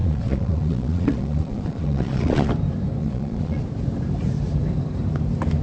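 Cardboard boxes being folded and crushed flat: a sharp knock, then a crackling crunch of cardboard a little before the midpoint, with scattered small rustles and clicks. A steady low rumble runs underneath.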